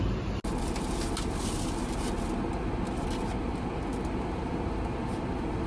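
Steady low hum inside a parked car's cabin, with a few faint clicks.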